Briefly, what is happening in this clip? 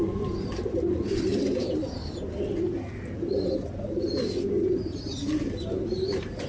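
Domestic pigeons cooing steadily in overlapping calls, with higher chirps and scattered light clicks over them.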